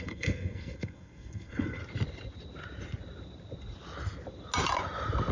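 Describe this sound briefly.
Hands handling a lighter and its paper packaging: rustling and crinkling, broken by several sharp clicks.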